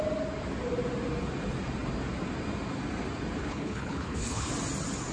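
New York City subway car's two-note descending door chime, the signal that the doors are about to close, over the steady low rumble of the stopped train. Near the end a hiss of air starts.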